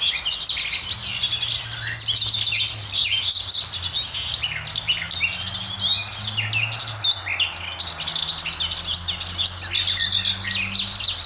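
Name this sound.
songbird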